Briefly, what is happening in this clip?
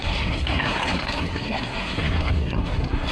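Mountain bike ridden at speed down a dirt singletrack: wind rumbling on the camera microphone and tyres rolling over dirt, with frequent clicks and knocks as the bike rattles over bumps.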